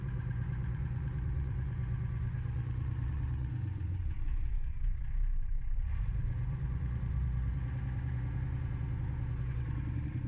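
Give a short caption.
Unimog 406's six-cylinder diesel engine running as the truck drives off-road, heard from inside the cab.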